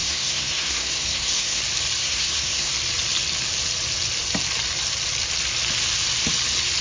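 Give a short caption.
Beef and sliced onions sizzling in a frying pan, a steady hiss, with occasional light knocks and scrapes of a wooden spoon stirring.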